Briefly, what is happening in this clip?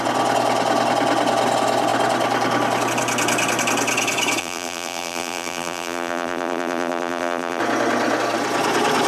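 Scroll saw running and cutting an escutcheon shape out of a glue-saturated rosewood veneer lamination: the rapid reciprocating chatter of the blade over a steady motor hum.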